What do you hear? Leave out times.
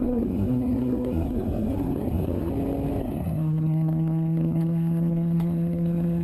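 1988 Toyota Supra's 7M-GE straight-six engine under load on track, its note climbing and falling with the revs.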